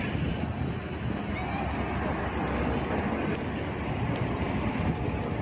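Steady, loud rumbling rush of noise with no clear tone, flickering constantly in the low end.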